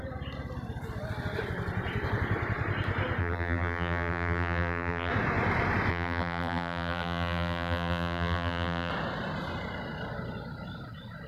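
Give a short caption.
A pickup truck driving past on the road.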